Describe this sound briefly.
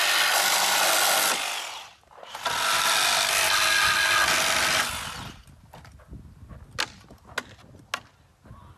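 Cordless drill driving screws into wood framing: a short burst.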